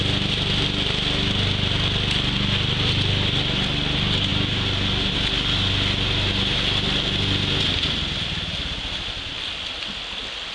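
Shallow river water rushing over rapids, a steady hiss. A low hum underneath fades away about seven and a half seconds in.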